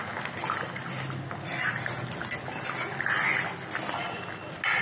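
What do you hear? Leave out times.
A steel ladle stirring thick, simmering tamarind-garlic kuzhambu in a steel kadai.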